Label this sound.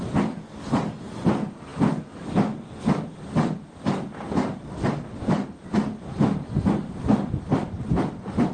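steam locomotive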